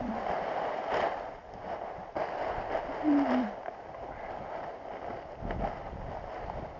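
Wind rushing over the microphone and the nylon canopy of a paraglider wing rustling and flapping on the ground, with a few dull thumps and two short, low falling tones.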